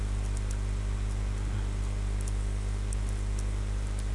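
Steady low electrical hum with hiss from the recording chain, with a few faint, short clicks scattered through it.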